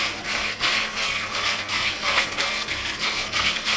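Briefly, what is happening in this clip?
Wooden spoon beating thick cake batter of creamed butter, sugar and beaten egg in a plastic mixing bowl: fast, steady scraping and squelching strokes.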